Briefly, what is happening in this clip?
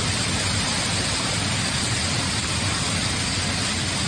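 Steady background noise with a low rumble, even throughout and without distinct events.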